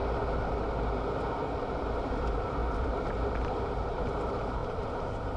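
Renault Mégane RS265's 2.0-litre turbocharged four-cylinder engine running steadily at track speed, heard from inside the cabin together with dense road noise.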